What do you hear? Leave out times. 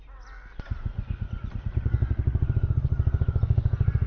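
Birds calling over and over in short, falling calls.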